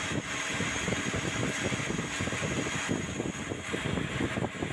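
CNC lathe running, its spindle turning the workpiece under a spray of flood coolant: a loud, steady machine noise mixed with coolant splashing.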